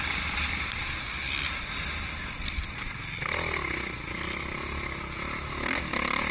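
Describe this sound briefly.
Dirt bike engine being ridden hard, revving up and down through the gears as it accelerates and backs off, heard close up from the bike.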